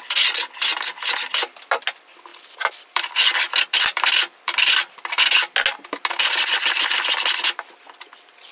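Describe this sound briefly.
Hand plane shaving wood off a board in a run of rasping strokes.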